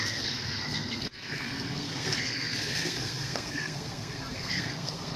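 Gulls calling in short, rising-and-falling honking cries, several times, over a steady rush of wind and sea.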